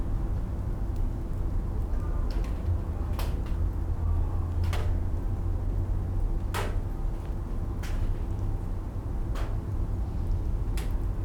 Jana III Sobieskiego housing complex - roof after rain
raindrops falling from trees on a tin roof of a shed that holds garbage containers. also sounds of traffic from a main street nearby and some late evening sounds from the surrounding buildings. (roland r-07)